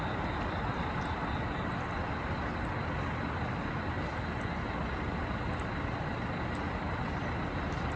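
Steady low rumbling background noise of the kind made by distant traffic, with a faint thin high tone running through it and a few faint soft clicks.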